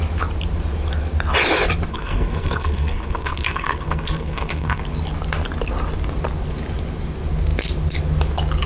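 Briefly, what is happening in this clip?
Cooked chicken from a chicken mansaf being torn apart by hand: wet, sticky tearing of meat and skin with scattered sharp clicks and snaps.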